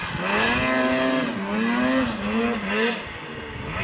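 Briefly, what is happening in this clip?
Polaris RMK Assault snowmobile's two-stroke engine revving up and easing off several times as the sled climbs through snow, its pitch rising and falling.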